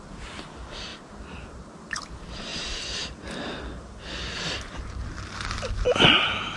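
A hand groping in shallow muddy water, making a series of short soft splashing and squelching sounds, the loudest about six seconds in.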